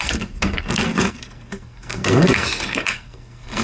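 Die-cast toy cars and their packing tray being handled: a run of irregular light clicks and clacks, with small metal-and-plastic cars knocking against each other and the tray.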